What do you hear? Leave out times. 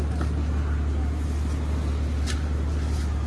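City street traffic with a heavy vehicle's engine running close by.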